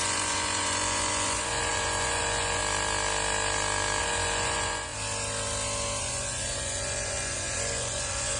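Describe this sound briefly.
Windek RCP-D23A 12 V car vacuum-compressor running with a steady motor hum and whine.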